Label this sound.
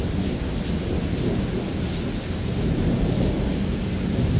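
thunderstorm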